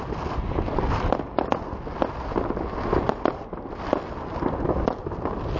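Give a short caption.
Fireworks salvos going off all across the city: a continuous barrage of overlapping bangs and crackles, near and far.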